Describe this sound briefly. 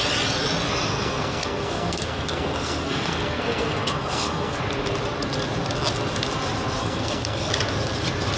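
Rustling and rubbing of laminate film and its paper backing being handled on a roll laminator, with scattered light ticks over a steady low hum.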